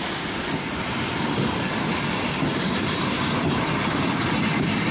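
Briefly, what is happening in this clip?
Steam tank locomotive, a USA-class 0-6-0T running as NCB No 35, passing close with a train of wagons: a steady loud hiss of steam over the rumble and clatter of the wheels, with scattered knocks as the wagons roll by.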